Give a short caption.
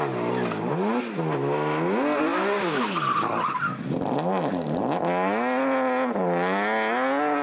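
Rally car engines at full throttle, revving hard and dropping again and again through gear changes and lift-offs as the cars brake and accelerate through the corners.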